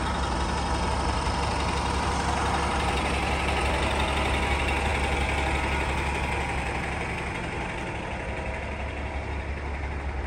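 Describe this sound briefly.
Steady low rumble of idling city bus engines.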